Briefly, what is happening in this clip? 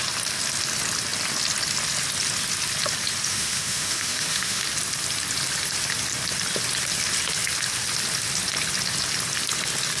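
Hot oil sizzling steadily in a wok, with scattered small pops and crackles.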